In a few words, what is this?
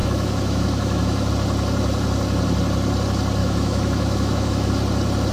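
skid steer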